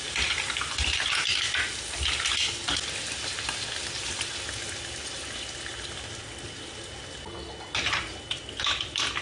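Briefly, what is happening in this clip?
Green mussels in their shells sizzling in a non-stick frying pan over a gas flame, a steady hiss.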